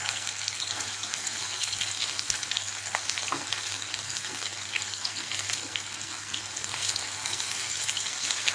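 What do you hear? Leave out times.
Corn-and-methi potato kebabs shallow-frying in hot oil in a small pan over full flame: steady sizzling with scattered small crackles and pops.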